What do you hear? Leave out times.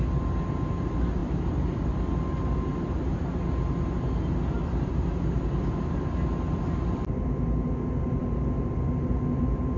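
Steady cabin noise of an Airbus A321neo in flight, heard from a window seat over the wing: the drone of the engines and the rush of air.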